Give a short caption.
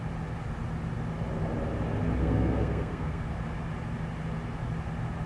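Steady low hum of street and city ambience heard through a window.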